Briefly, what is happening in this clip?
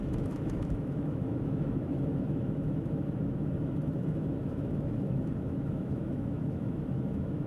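A car driving on a highway: a steady rumble of road and engine noise.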